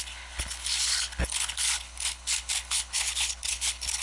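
Scissors cutting through a cardboard egg carton at the hinge to take the lid off: a run of short, irregular snips and crunches, with one sharper snip near the end.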